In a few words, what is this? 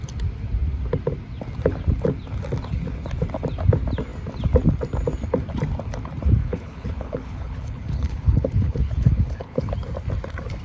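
stirring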